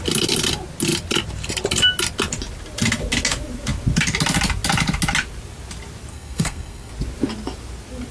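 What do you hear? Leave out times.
Computer keyboard typing.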